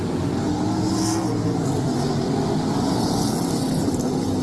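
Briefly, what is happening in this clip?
A field of modified race cars running together around an oval track: a loud, steady engine drone whose pitch rises and falls slowly as the pack circulates.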